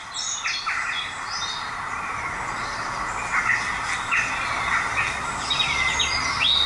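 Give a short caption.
Several songbirds singing and chirping together over a steady background hiss: many short whistles and chirps, some rising or falling.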